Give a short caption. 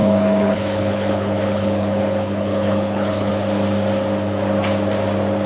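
A steady low electrical hum, like a machine's electric motor running.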